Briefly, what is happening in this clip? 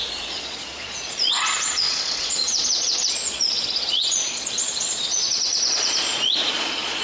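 Birds singing.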